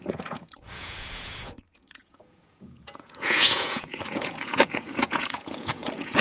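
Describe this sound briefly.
Close-miked chewing of a leafy vegetable wrap filled with cheesy fried rice, with crunching and wet mouth sounds.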